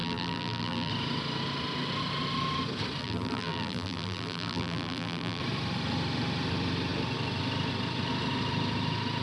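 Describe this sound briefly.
Motorcycle engine of a tricycle (motorcycle with sidecar) running while the tricycle is underway, heard from the sidecar. A whine rises and falls as the engine speeds up and eases off.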